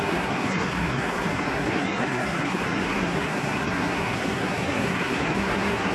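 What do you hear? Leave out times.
Steady rushing noise of floodwater pouring along a flooded street.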